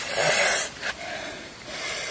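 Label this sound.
knife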